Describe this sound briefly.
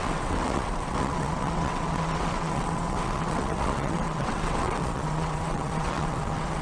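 Suzuki GSX-R1000 motorcycle engine running at a steady cruise, holding an even drone with little change in revs, under heavy wind noise on the microphone.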